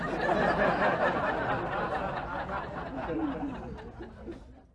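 Canned audience laughter from many people, cutting in suddenly and fading out near the end.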